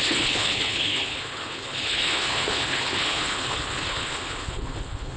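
Dosa batter sizzling on a hot tawa (griddle) as it is poured and spread with a ladle. The hiss is loudest at first, fades, swells again about one and a half seconds in, then tapers off. A few light ladle clicks are heard.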